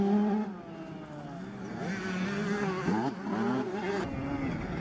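Two-stroke motocross bike engines revving through a dirt-track corner, their pitch rising and falling with the throttle. The nearest bike fades out about a second in, then more engines rise again.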